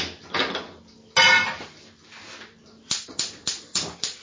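A saucepan is knocked about and set down with a clank on a gas hob's pan support, then the hob's spark igniter clicks rapidly, about four clicks a second, to light the burner.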